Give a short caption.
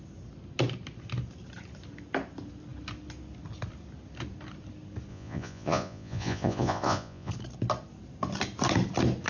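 Green Speed Stacks plastic sport-stacking cups clattering as they are rapidly stacked up and down on a mat.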